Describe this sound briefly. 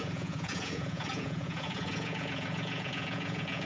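Yanmar three-cylinder 13 hp marine diesel engine on a test run.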